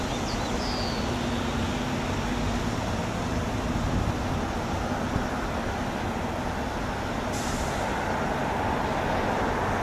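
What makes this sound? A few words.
engine rumble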